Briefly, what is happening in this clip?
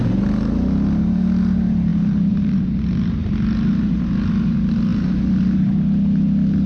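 ATV engine running steadily as the quad is ridden along a rough dirt trail, its pitch dipping and picking back up several times as the throttle eases off and opens again.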